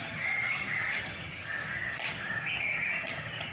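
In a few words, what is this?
crow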